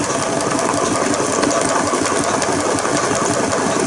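Small vertical-crankshaft toy Stirling engine with a glass displacer cylinder running steadily, a fast even mechanical clatter of its piston and crank.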